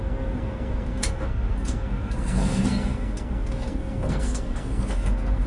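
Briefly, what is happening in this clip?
Konstal 105Na tram heard from the cab: a steady electrical hum over a low rumble, with a few sharp clicks and knocks scattered through. The rumble grows louder.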